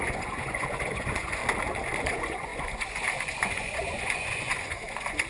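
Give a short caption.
Underwater sound picked up by a camera in its housing.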